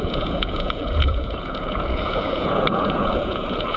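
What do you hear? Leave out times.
Muffled underwater sound picked up by a camera below the surface: a steady gurgling water rush with scattered low thumps.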